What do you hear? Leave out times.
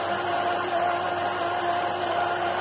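Countertop blender running at high speed.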